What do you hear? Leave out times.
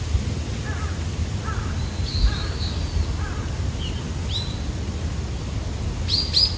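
Birds calling, faint.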